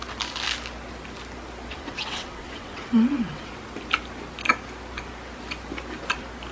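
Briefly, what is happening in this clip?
Crisp toast crunching under bites and chewing, in short sharp crunches scattered irregularly.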